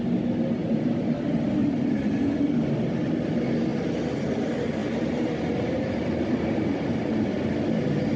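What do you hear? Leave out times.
Avanti West Coast Class 390 Pendolino electric train moving past close by: a steady rumble of wheels and running gear under a constant low hum.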